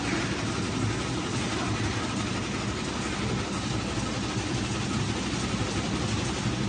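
LB-160 automatic fresh-meat slicing machine running with its conveyor belt moving: a steady mechanical noise, heaviest in the low range. It cuts off suddenly just before the end.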